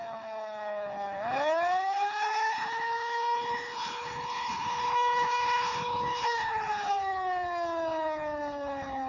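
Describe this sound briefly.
Darley Champion electromechanical fire siren sounding its weekly test signal.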